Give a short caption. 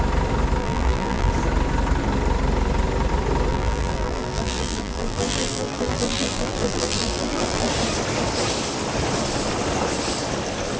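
Narrow-gauge train wagons rumbling on the track.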